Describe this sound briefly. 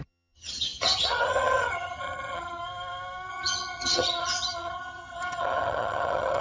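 Domestic roosters crowing.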